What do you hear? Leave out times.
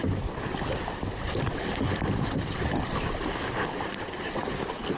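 Rough river water rushing steadily around a kayak.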